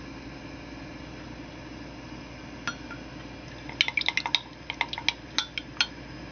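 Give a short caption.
Kitchen clatter.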